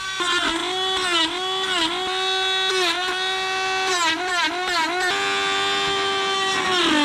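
Dremel rotary tool running at high speed with a steady whine, its pitch dipping briefly again and again as the spinning bit is pressed into the wood of a small carving. Near the end the pitch drops and holds lower.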